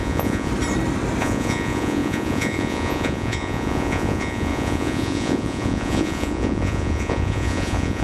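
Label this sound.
train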